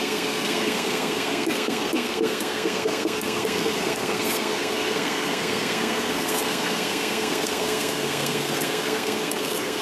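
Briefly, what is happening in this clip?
Laminating roller worked over resin-soaked fiberglass cloth: a soft wet squishing.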